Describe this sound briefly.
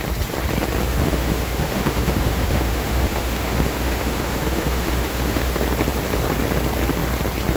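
Steady rain falling on a concrete walkway and the gravel beside it, a continuous even hiss of drops.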